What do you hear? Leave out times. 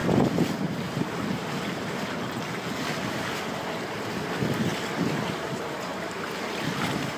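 Wind buffeting the microphone on a moving boat over a steady rush of sea water.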